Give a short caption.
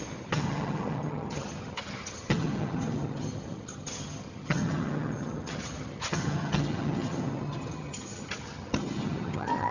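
Drill rifles being spun, caught and struck against a hardwood gym floor.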